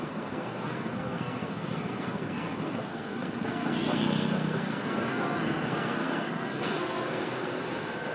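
Street traffic: a continuous wash of engine and road noise, with one vehicle passing louder about three and a half to four and a half seconds in and a thin steady whine holding from about halfway.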